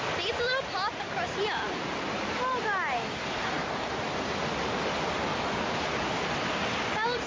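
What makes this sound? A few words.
river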